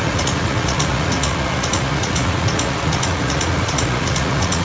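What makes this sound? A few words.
chick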